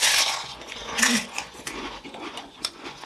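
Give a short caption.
Close-miked eating: finger crisps (dhumro) being bitten and crunched, in three noisy bursts.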